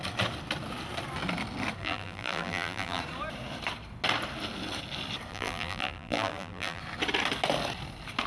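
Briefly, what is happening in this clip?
Skateboards on asphalt doing flatground tricks: sharp clacks of tails popping and boards landing, at irregular intervals, with wheels rolling between them.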